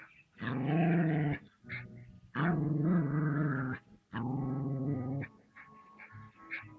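Dog growling in three long, drawn-out growls of about a second each, with short quiet gaps between.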